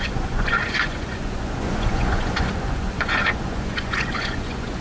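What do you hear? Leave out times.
Wet squelching and tearing as the innards are pulled by hand from a bonito on a metal tray, in irregular short bursts with small clicks and scrapes, over a low steady rumble.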